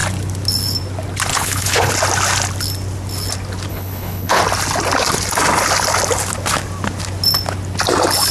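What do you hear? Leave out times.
Hooked smallmouth bass splashing and thrashing at the lake surface as it is played on the rod, in irregular bursts of varying strength.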